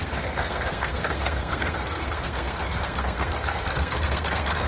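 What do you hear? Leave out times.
Several vintage Zetor 25 tractors' two-cylinder diesel engines running at low speed as they drive past in a line, a fast even exhaust beat.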